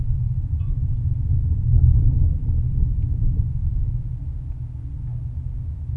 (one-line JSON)
{"title": "Juknenai, Lithuania, lightning rod", "date": "2021-03-05 11:20:00", "description": "Low rumble of lightning rod on building. Contact microphones recording.", "latitude": "55.54", "longitude": "25.90", "altitude": "182", "timezone": "Europe/Vilnius"}